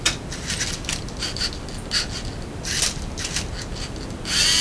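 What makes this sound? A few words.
robot motor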